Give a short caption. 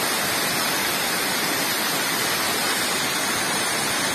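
Cascade waterfall falling steadily.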